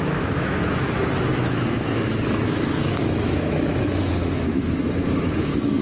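Steady street traffic: car engines running and tyres on the road as vehicles pass, with a low engine hum strongest about three and a half to four and a half seconds in.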